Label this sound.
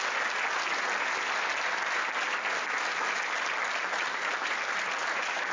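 applause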